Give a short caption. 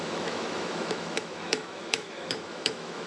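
A cleaver chopping and cracking a raw mud crab on a wooden chopping block.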